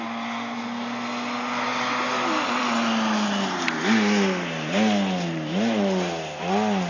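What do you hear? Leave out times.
Rally car engine passing on a dirt stage, revs swinging up and down quickly several times.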